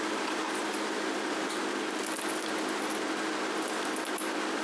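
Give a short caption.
Kitchen scissors snipping the legs and antennae off a raw shrimp: several small, sharp clicks at irregular intervals over a steady low hum.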